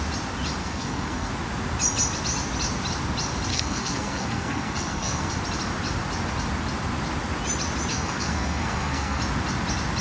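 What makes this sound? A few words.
bird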